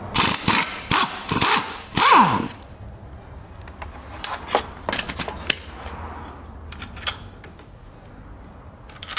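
Air wrench fed by a compressor hose run in about five short bursts, the last one winding down in pitch, undoing the nuts on a truck axle's brake backing plate. A few lighter metal clicks and clinks follow as parts are handled.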